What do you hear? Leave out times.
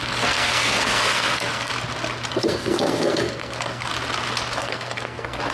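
Dry long-grain rice pouring from a plastic bag into a plastic storage bin: a rushing, crackling hiss of grains that swells in several surges, with the bag crinkling.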